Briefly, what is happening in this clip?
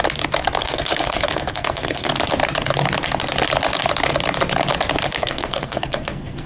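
Topre-switch keyboard in a TAYCAN by DN case with an aluminum plate being typed on fast and steadily, a dense run of keystrokes.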